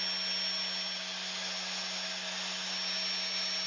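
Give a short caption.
Angle grinder clamped to a lathe's tool post, running steadily as its wheel grinds a shaft turning in the lathe, with a thin high whine over the motor noise.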